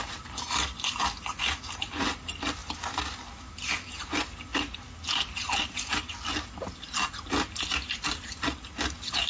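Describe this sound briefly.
Close-miked crunching and chewing of frozen matcha ice, mixed with a thin slab of ice scraping through a bowl of crumbly frozen matcha. It is a dense, irregular run of short crisp crunches and scrapes with no pauses.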